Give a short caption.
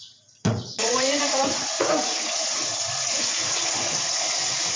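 A cleaver thumps through raw chicken on a wooden cutting board, with irregular knocks and clicks as the pieces are handled.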